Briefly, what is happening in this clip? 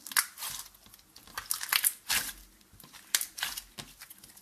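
Clear slime being squeezed, kneaded and stretched by hand, making sharp wet clicks and pops.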